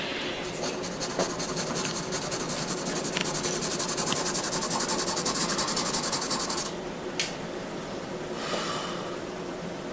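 A brush scrubbing charcoal on drawing paper in fast, even back-and-forth strokes for about six seconds. After a pause, a shorter burst of rubbing comes near the end.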